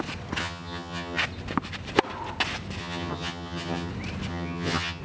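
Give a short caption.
Tennis balls struck with rackets in a practice rally.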